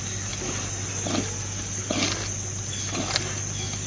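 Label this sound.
food mixing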